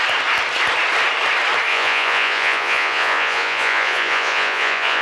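A congregation's round of applause: many people clapping steadily, fading just as it ends.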